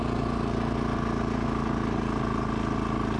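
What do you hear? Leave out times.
Two-stage snowblower engine running steadily under load while it clears snow, throwing it out of the chute.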